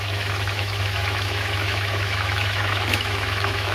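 Chicken pieces deep-frying in hot oil in an iron karahi: a steady, even bubbling sizzle with fine crackle, over a steady low hum.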